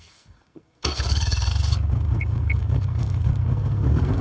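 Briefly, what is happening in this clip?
A few handling clicks over near quiet.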